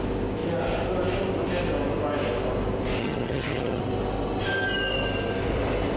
Gerrit Riegveld Academie - Anouncment to close the building
Two people parodying the voice that will announce the closing of the academie like every evening.